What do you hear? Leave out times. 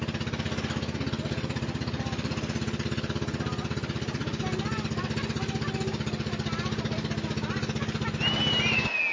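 Small boat's engine running steadily at speed, a loud, rattling drone.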